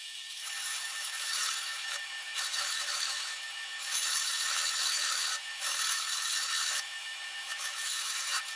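A tool cutting into apple wood: a quiet, rasping hiss that swells and drops every second or two.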